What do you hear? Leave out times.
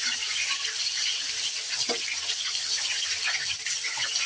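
Chicken pieces sizzling and crackling as they fry in hot oil in a wok, with a metal spatula now and then knocking against the pan.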